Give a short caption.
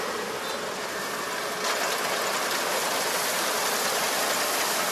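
Combine harvester running steadily, a dense, even engine and machinery noise.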